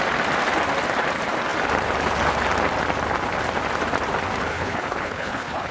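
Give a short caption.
Heavy rain falling steadily, a dense crackling hiss of drops.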